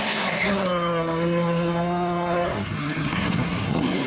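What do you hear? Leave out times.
Rally cars, including a Mitsubishi Lancer Evolution and a Ford Fiesta WRC, driven flat out past the camera one after another on a gravel stage. Their engines rev hard, with the pitch climbing and dropping again and again through gear changes and lifts, over the hiss of tyres on gravel.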